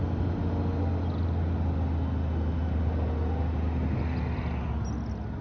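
Diesel engine of an eight-wheel tipper truck running steadily with a low drone while its hydraulic ram raises the tipper body.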